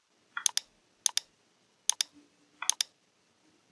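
Computer mouse button clicking four times, each a quick press-and-release double click, about three-quarters of a second apart.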